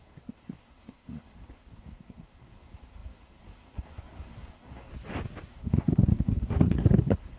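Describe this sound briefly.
Handling noise from a handheld camera: irregular low thumps and clicks.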